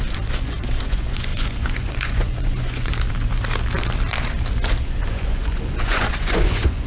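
Thin Bible pages being leafed through by hand: soft paper rustling and crinkling, several separate page-turns scattered through, over a low steady hum.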